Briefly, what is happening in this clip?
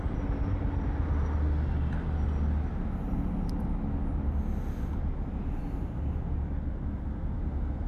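Road traffic: motor vehicle engines running close by, with a steady low engine hum.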